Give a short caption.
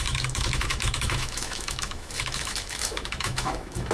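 Typing on a computer keyboard.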